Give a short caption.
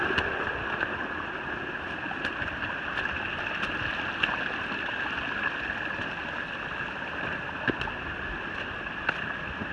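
Runoff water running and trickling over the rocks of a flooded trail, a steady rushing sound, with a few faint clicks scattered through.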